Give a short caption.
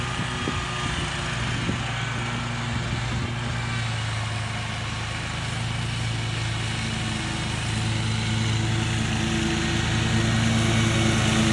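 Scag Tiger Cat II zero-turn riding mower running at steady mowing speed.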